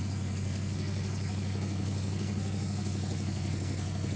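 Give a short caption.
Freshly installed 355 small-block Chevrolet V8 idling steadily.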